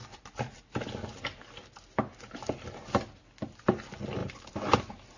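Wooden spoon knocking and scraping against a stainless steel saucepan as raw eggs are beaten into thick choux paste, with irregular knocks about every half second.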